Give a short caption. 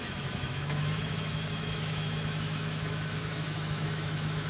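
Kubota rice combine harvester's diesel engine running steadily as the tracked machine works through a wet paddy.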